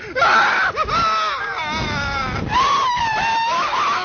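Passengers on a slingshot reverse-bungee ride screaming and yelling. Near three seconds in one long high scream begins and is held.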